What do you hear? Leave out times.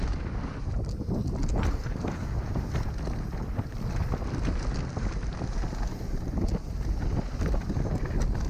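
Wind buffeting a helmet-mounted GoPro's microphone during a fast downhill mountain-bike descent, over the steady roar of tyres on a dirt trail. Frequent short knocks and clatters come from the bike over bumps.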